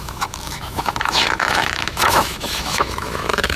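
Pages of a hardcover picture book being turned: dry paper scraping and rustling, loudest about one and a half seconds in, with a few light clicks.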